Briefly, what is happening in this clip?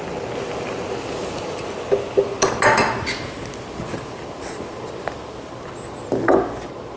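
Thin wooden box bands handled in a galvanized steel trough of hot water: a handful of sharp metallic clanks and knocks against the trough.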